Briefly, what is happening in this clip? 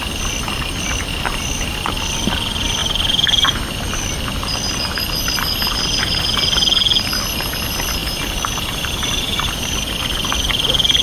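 Night forest sound.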